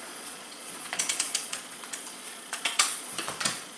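Light clicks and taps of multimeter test leads and probes being handled and connected, in two quick flurries, about a second in and again around three seconds in.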